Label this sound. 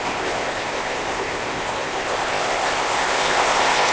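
creek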